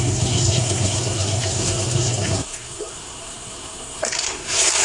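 Coated chicken pieces frying in hot oil in a lidded pan: a steady sizzle with small crackles. It cuts off abruptly about two and a half seconds in, and a couple of brief noises follow near the end.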